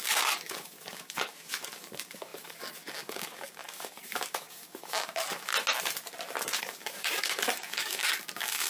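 Inflated latex modelling balloons being twisted and handled: irregular rubbing squeaks and creaks of latex against latex and against the hands, the loudest about half a second in.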